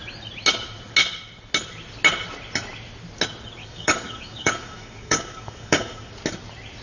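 Sharp knocks on hollow concrete cinder blocks, ten in all in two runs of five, about two a second, each with a short ringing tail.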